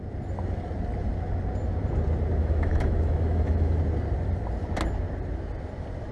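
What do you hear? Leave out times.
Vehicle engine and road noise heard from inside the cabin while driving.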